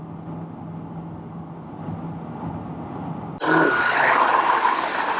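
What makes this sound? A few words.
car engine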